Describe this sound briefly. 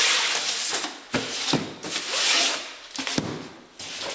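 Large flat-pack cardboard boxes being slid over one another and set down, with cardboard scraping on cardboard in long rasping swells and several sharp knocks and thuds as they land.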